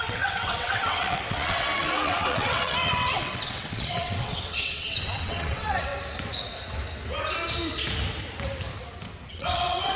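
A basketball dribbled on a hardwood gym floor, with repeated bounces and scattered voices from players and spectators, echoing in a large gym.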